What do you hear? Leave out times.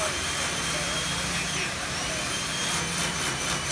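Power drill boring overhead into the ceiling deck.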